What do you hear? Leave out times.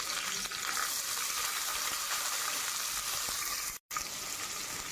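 Sliced onions sizzling in hot oil in a pressure cooker pot.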